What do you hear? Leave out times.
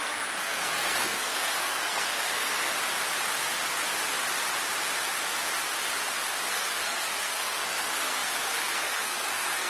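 Heavy thunderstorm rain pouring down, a dense, steady hiss.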